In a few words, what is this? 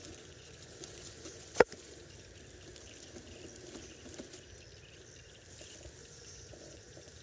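ambience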